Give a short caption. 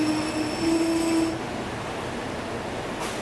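SEPTA Silverliner V electric commuter train pulling into the station, its running noise growing louder as it approaches and passes.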